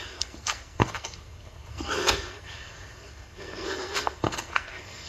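Hard breathing from exercise, with two long puffs of breath about two and four seconds in. A few light taps and thumps come as hands and feet land on the exercise mat during a burpee.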